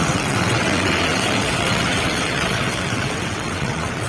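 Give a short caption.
Steady traffic noise from a jam of slow-moving and idling trucks and cars, with indistinct voices in the background.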